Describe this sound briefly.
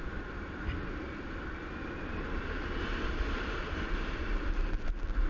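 Wind rushing over the camera microphone of a paraglider in flight: a loud, steady low rumble that swells and eases in gusts.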